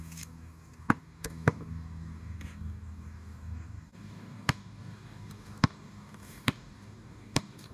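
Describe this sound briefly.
A basketball bouncing on an asphalt court.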